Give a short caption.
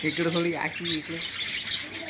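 Birds chirping continuously in the background, with people's voices talking intermittently over them.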